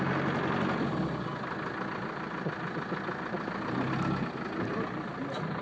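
4x4 engine idling with a steady low hum.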